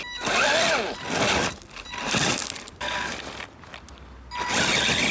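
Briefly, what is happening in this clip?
Homemade RC buggy driving on gravel and snow: its drive motor whining as it surges on and off, with tyres churning through snow and crunching on stones.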